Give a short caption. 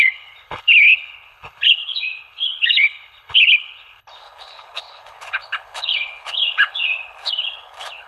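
American robin singing.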